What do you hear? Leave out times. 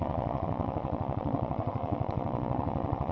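A small boat's engine running steadily under way at trolling speed.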